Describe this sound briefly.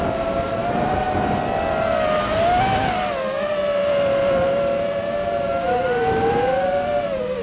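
Electric motors and propellers of a small camera drone whining steadily, the pitch wavering up and down as the throttle changes.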